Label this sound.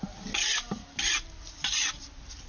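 cement disc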